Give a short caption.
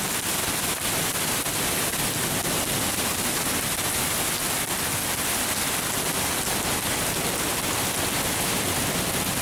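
Heavy rain falling steadily: a continuous hiss with scattered sharp taps of drops hitting nearby surfaces.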